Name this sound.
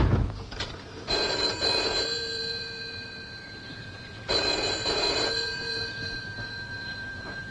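telephone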